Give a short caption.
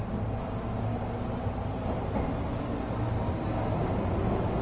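Interior of an MTR M-Train (Metro-Cammell electric multiple unit).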